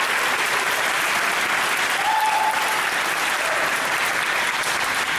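Large audience applauding, loud and steady, with a couple of short cries from the crowd over it.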